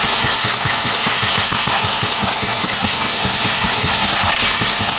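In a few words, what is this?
motorcycle engine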